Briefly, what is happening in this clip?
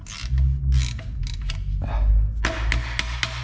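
Hand socket ratchet clicking as it is worked on a bolt at the front of an engine: scattered clicks and scrapes.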